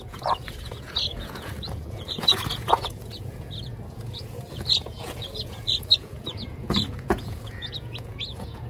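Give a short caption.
Baby chicks peeping in many short high calls, with a hen clucking among them, and sharp taps of beaks pecking at grain.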